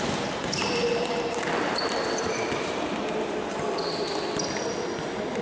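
Futsal play on a hall court: sports shoes squeaking in short high chirps on the floor and the ball being struck, over an echoing hall background.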